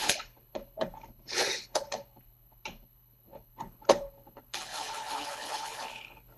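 Cordless drill-driver driving screws into the plastic underside of a Roomba robot vacuum: a few short motor runs near the start, clicks as the bit is set on the screws, then a steadier run of about a second and a half near the end.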